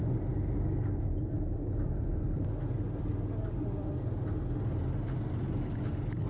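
Motorcycle engine of a Philippine tricycle (motorcycle with sidecar) running steadily, heard from inside the sidecar, with a few light clicks from handling close to the microphone.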